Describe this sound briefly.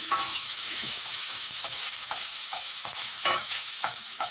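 Cumin seeds and chopped ginger sizzling in hot oil in a stainless steel pan, stirred with a wooden spatula that scrapes and taps against the pan.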